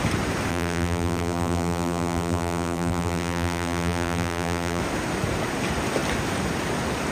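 River water rushing over rocks: a steady, even wash of water noise.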